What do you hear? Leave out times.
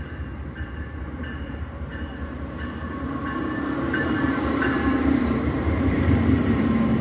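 Diesel locomotive of a passenger train passing close by.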